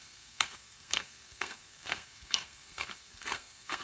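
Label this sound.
frying pan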